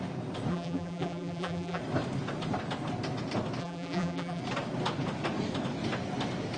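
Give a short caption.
Vintage electric tram running along street track: wheels rattling with frequent irregular clicks and knocks over the rails, over a steady low hum.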